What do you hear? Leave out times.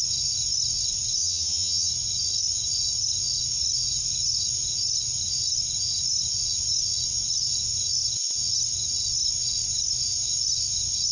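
A chorus of crickets chirping steadily, a high-pitched, evenly pulsing trill, over a faint low rumble.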